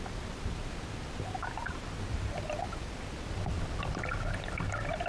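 Muffled underwater sound picked up by a submerged GoPro: a low steady rumble of water around the housing. Faint, high, chirpy, wavering sounds come in about one and a half seconds in and grow louder near the end.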